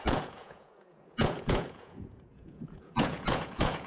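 Glock 34 9mm pistol firing about eight shots: quick pairs about a third of a second apart with short pauses between, then four shots in quick succession near the end.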